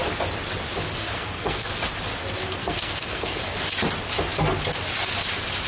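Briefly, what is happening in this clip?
Artificial pine wreath being fluffed by hand: faint rustling and crackling of its branches.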